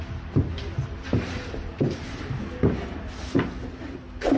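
A tool repeatedly knocking against the jaggery pan, about seven knocks with a short ring each, one every half to three-quarters of a second, as the thickened gur is worked while it sets.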